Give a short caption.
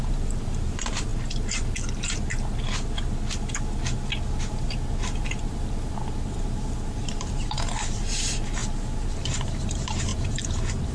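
A person chewing and biting food, with many short clicks through the chewing.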